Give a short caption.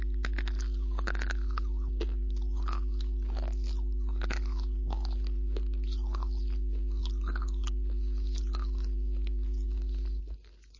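Close-miked crunching and chewing as a hard, chalky white piece is bitten and chewed, with many sharp crunches.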